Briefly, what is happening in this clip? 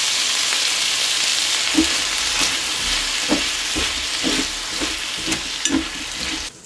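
Sausages and sliced vegetables sizzling in hot oil in a frying pan as they are stir-fried.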